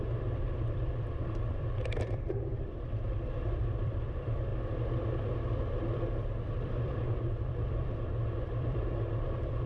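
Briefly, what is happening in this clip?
Steady wind rumble buffeting the microphone of a handlebar-mounted camera on a moving road bike, with several sharp clicks scattered through.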